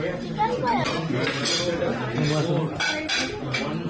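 Metal spoons clinking against ceramic plates and steel serving bowls during a meal, with a few sharp clinks in the second half, over a murmur of voices.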